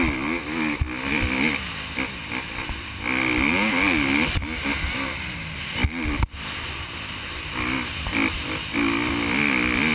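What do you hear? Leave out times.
KTM motocross bike's engine revving hard and backing off over and over as it is ridden round the track, its pitch climbing and dropping with each straight and corner. Heard from a helmet-mounted camera, with wind and track noise over the engine.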